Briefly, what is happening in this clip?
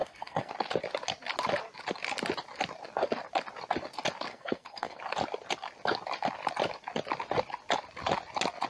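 Horse hooves clip-clopping on a dirt track, a steady run of hoofbeats.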